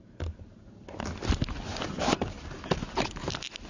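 Rustling and scraping handling noise as the camera is picked up and brought close, with clothing brushing the microphone. It starts with a single click about half a second in and turns into steady scratchy rustling from about a second in.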